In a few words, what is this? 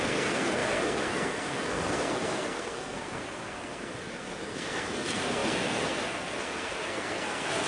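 ocean waves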